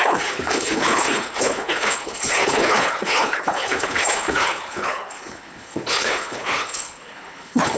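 An excited boxer dog vocalising while it chases a laser dot, in a string of short breathy bursts that ease off for a couple of seconds before a louder burst near the end.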